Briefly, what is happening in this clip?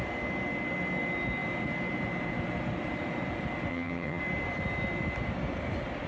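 Taiwan Railway E200-class electric locomotive standing and running: a steady drone with a high, steady whine over it, and a few short knocks.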